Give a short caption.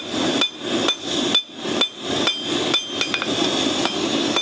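Hand hammer striking a red-hot steel blade, forged from a horseshoe rasp, on an anvil.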